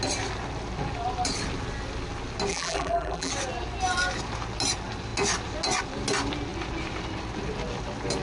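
Metal spoon scraping and knocking against a metal cooking pan while stirring a thick mixture of grated santol, with irregular strokes about a dozen times, over a faint low sizzle of the hot mixture.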